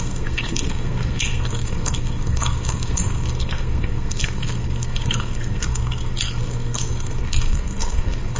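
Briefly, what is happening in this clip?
Close-up chewing of a big mouthful of spicy cheese rabokki noodles: irregular wet mouth clicks and smacks.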